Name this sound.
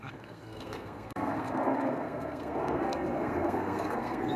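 dog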